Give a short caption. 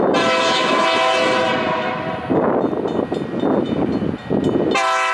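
A Nathan K3LA three-chime air horn on a BNSF GP39-2 locomotive sounds the grade-crossing signal: long, long, short, long, over the engine rumble of the approaching Geeps. After the last blast the locomotives pass, and the tank cars roll by with a steady clatter of wheels on the rails.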